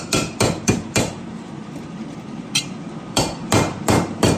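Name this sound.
hammer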